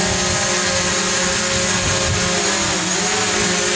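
Small folding quadcopter drone hovering indoors, its propellers giving a steady whine that dips slightly in pitch about three seconds in as it is brought down to land.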